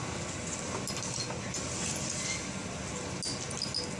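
Glassware being handled: a glass dropper tapping on glass gives one sharp clink about three and a half seconds in, with a few faint small clicks around it, over a steady room hum.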